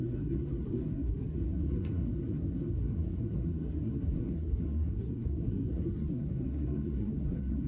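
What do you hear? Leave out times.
Boeing 737-700 cabin noise heard from a window seat over the wing: the CFM56-7B jet engines running at taxi power with a steady low hum and rumble as the airliner taxis along the runway.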